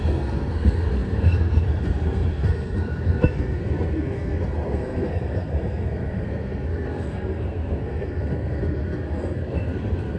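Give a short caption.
Freight cars of a Canadian National train (covered hoppers and tank cars) rolling past close by: a steady rumble of steel wheels on the rails, with a thin high steady tone held above it.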